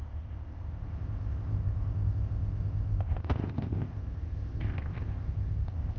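Aerial fireworks display: a steady low rumble of shell bursts, with sharp cracking bangs about three seconds in, again a little later and near the end.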